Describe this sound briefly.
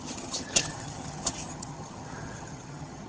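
Footsteps through leaf litter and twigs on a forest floor, with scattered light crackles and snaps over a faint steady outdoor background.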